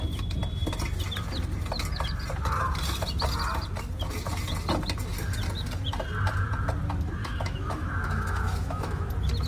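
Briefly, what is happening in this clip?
Baby chicks and quail in a cage, peeping and chirping in many short high calls, with scattered light clicks.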